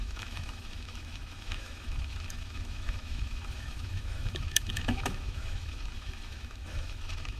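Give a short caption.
Mountain bike riding over a dirt and gravel track: tyres crackling over the loose surface and the bike rattling, over steady wind rumble on the microphone.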